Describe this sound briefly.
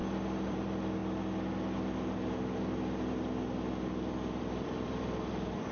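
A Peterbilt 389 glider's diesel engine pulls steadily at highway cruise, with road and tyre noise, through a tunnel and out of it.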